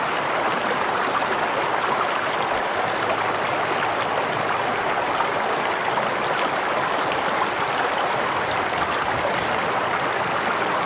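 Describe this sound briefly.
Steady flowing water, like a stream running into a pool, with a few faint high chirping trills now and then.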